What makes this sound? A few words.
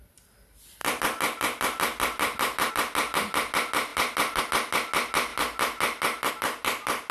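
tapping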